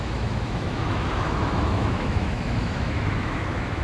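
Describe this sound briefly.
Town road traffic.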